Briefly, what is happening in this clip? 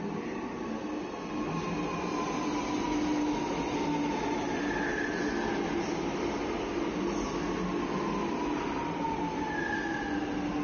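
Chennai Metro train pulling into the platform, its motor whine falling in pitch as it slows to a stop.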